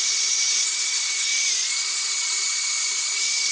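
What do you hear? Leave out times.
Handheld electric rotary grinder with a carving bit running steadily with a high whine while it grinds into wood.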